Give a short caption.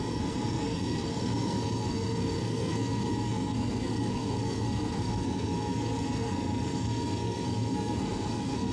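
Tupolev Tu-154M's Soloviev D-30KU-154 turbofan engines heard from inside the cabin beside the rear engine nacelle.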